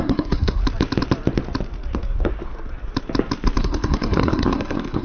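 Several paintball markers firing in fast, overlapping strings of sharp pops, many a second.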